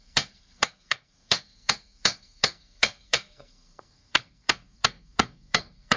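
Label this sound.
hammer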